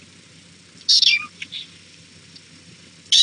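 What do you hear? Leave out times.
Young kittens mewing in short, high-pitched squeaks, some falling in pitch.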